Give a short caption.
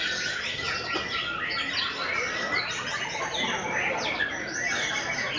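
Several caged white-rumped shamas (murai batu) singing at once: a loud, unbroken tangle of rapid whistled sweeps and trills from many birds overlapping.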